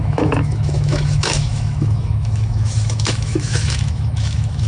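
Cardboard box of LED headlight bulbs being opened by hand: a few sharp clicks and scrapes from the box, then the crinkling of a plastic bag being pulled out, over a steady low hum.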